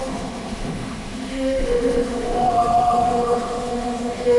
Lisboa, Nossa Senhora sa Encarnação
Portugal, European Union